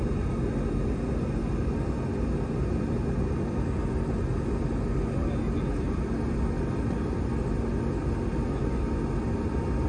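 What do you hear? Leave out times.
Steady cabin noise inside an Airbus A320neo in flight: the deep, even rumble of the engines and rushing air, with a constant hum.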